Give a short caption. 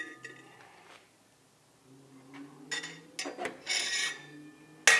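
Metal clinks, scrapes and clatter of a firing fork, trivet and steel mesh rack as a hot enamel piece comes out of the kiln and is set down.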